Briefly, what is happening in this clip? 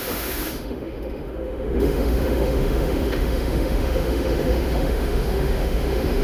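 Microphor-style train toilet flushing.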